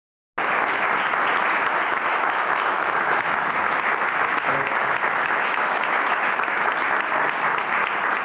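Audience applauding steadily, cutting in abruptly about half a second in after dead silence.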